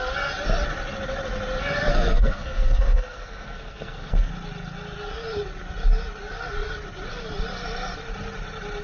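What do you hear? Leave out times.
Sur-Ron electric dirt bike running along a bumpy dirt trail: its motor whines, the pitch rising and falling as the rider speeds up and slows down, over repeated low knocks from the trail bumps.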